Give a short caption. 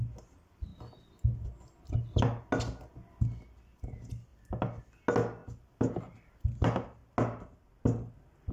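Wooden pestle pounding common dock leaves in water in a ceramic bowl.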